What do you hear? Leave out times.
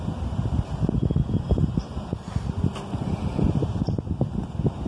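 Wind rumbling on the microphone, with many small irregular clicks and rustles from the paperback manual being held and its pages handled.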